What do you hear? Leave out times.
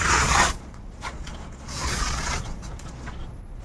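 Raffia paper yarn pulled through crocheted raffia fabric as a handle is sewn on.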